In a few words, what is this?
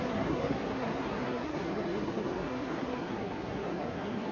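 water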